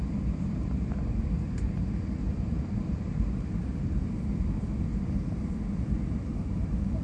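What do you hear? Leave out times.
Steady low rumble of cabin noise inside a jet airliner descending on approach for landing.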